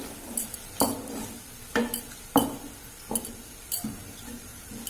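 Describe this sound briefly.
Wooden spatula stirring a thin kurma gravy in a pan, knocking and scraping against the pan's sides and base at an uneven pace, about ten distinct knocks. This is the mixing-in of turmeric and roasted-gram flour slurry.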